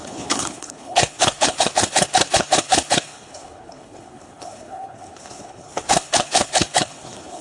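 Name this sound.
airsoft gun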